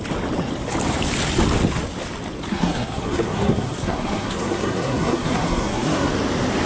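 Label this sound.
wind and waves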